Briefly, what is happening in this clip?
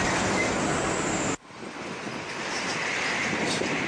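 Steady traffic noise from a slow-moving jam of cars and heavy trucks.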